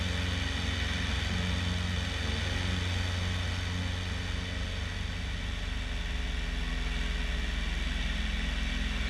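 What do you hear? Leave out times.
The 1975 Bellanca Decathlon's 150 hp Lycoming engine and constant-speed propeller run at steady climb power, heard from outside the cabin.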